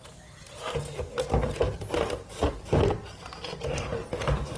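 Top cover of a Harman Kardon Onyx 3 speaker being lifted off its plastic housing by hand: irregular clicks, knocks and rubbing of plastic and grille. The sounds start about a second in.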